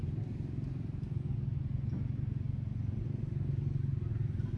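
A steady low engine hum, like an idling motor vehicle.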